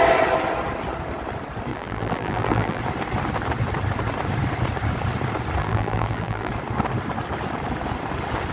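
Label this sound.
train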